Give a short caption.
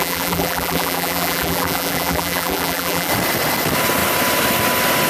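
AH-64 Apache helicopter's turbine engines running steadily: a constant whine over a broad rushing noise.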